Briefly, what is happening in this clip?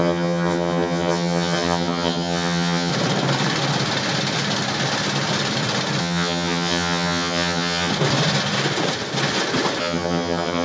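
Bandit Model 100 wood chipper's Cummins 4B four-cylinder diesel engine running steadily.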